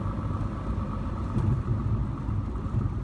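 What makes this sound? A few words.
aircraft engine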